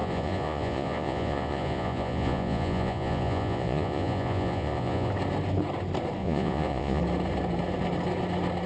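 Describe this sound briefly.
Euro Rod stock car engine running at low, steady revs.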